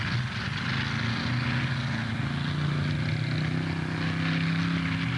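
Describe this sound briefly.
Engines of several demolition derby cars running and revving together.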